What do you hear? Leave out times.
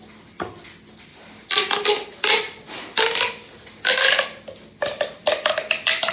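Green jumbo plastic pop tube being stretched and bent, its ribbed sections snapping open and shut in several bursts of rapid pops and clicks.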